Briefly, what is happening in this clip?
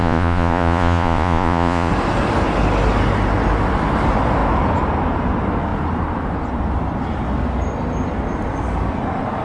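City street traffic: vehicles passing by over a steady urban background.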